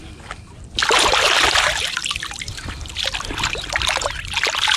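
Shallow seawater splashing and sloshing as a gutted pink salmon is rinsed by hand, beginning about half a second in as a quick, irregular run of splashes.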